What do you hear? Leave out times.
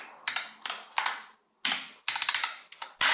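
Keystrokes on a computer keyboard, typed in short runs of a few clicks with gaps between them.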